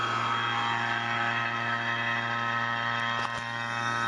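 Refrigeration vacuum pump running with a steady hum, evacuating a heat pump's refrigerant lines. A short click about three and a half seconds in.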